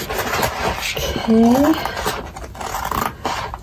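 Scissors cutting along the edge of a diamond painting canvas, a faint run of snips and rasping cuts.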